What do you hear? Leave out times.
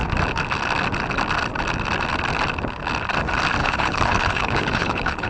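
Steady, loud rushing and rattling from a camera mounted on a cyclocross bike as it is ridden over rough grass: wind on the microphone mixed with the bike and mount shaking over the bumpy ground.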